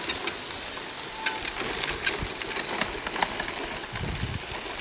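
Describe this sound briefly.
Permobil F3 power wheelchair rolling over a dirt-and-gravel path: its tyres crunch steadily with many small clicks and ticks of grit.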